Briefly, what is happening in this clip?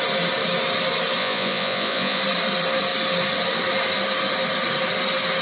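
TIG welding arc hissing steadily with a steady high whine over it, as tool steel filler rod is fed into the weld puddle.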